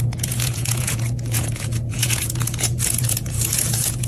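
Thin white wrapping crinkling and rustling in the hands as it is pulled open around a pair of sunglasses, in irregular bursts of crackle that are loudest about three seconds in.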